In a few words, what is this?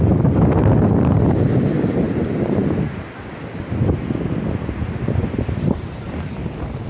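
wind noise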